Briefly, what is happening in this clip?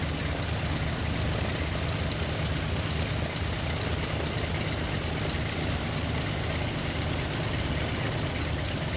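The twin Wright R-1820 Cyclone nine-cylinder radial engines of a Grumman S-2 Tracker running steadily on the ground, propellers turning, with no change in engine speed.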